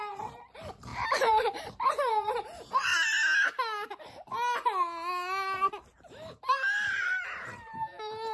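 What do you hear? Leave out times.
Young child crying hard.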